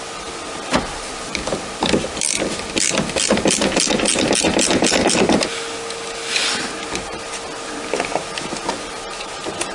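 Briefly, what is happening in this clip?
Handling noise as wiring is tucked in and a boat's switch panel is pushed into place: scattered knocks and rubbing.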